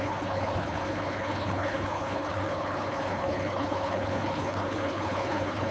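Steady factory workshop ambience: a constant machinery hum with a steady mid-pitched tone over an even hiss, unchanging throughout, with no distinct knocks or clanks.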